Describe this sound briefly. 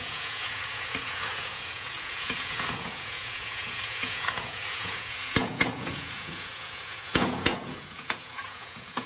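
Cauliflower, peas, onion and tomato sizzling in oil in a kadhai while a spatula stirs and scrapes them through the masala.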